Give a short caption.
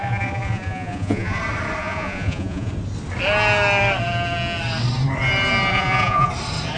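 Sheep bleating.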